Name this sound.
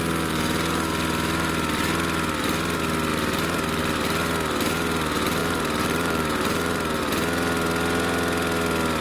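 lawn mower engine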